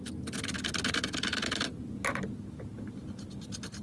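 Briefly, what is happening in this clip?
A paintbrush's bristles scratching softly as they brush dry weathering powder over the plastic roof of an N gauge model coach, in quick repeated strokes with a few louder scrapes.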